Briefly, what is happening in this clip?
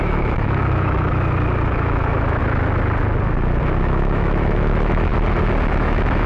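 Engine of a moving vehicle running steadily under a heavy rush of wind and road noise on an on-board camera's microphone. The engine note shifts in steps a few times.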